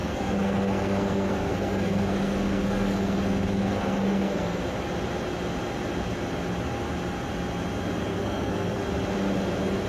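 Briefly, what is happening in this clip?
Toshiba BP-150 horizontal boring mill running under power.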